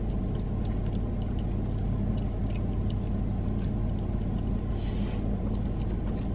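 Steady low hum inside a parked car with its engine idling, with small scattered clicks of someone chewing a bread roll.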